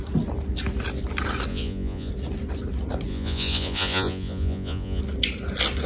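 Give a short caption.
Close-miked chewing of crisp food, lettuce and pork cracklings eaten with a spicy noodle salad. Sharp crunches come in clusters.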